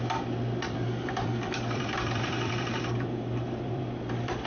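Magnavox ZV427MG9 DVD-VCR's tape mechanism going through stop and eject: faint clicks from the loading gears and levers, with a thin motor whir for about a second midway as the tape is unloaded.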